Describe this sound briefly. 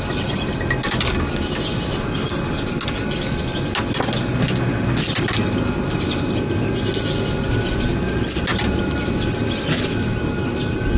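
European goldfinches calling: short sharp chirps scattered irregularly, some in quick pairs, over a steady low background noise.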